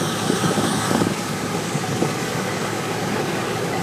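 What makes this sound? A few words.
combine harvester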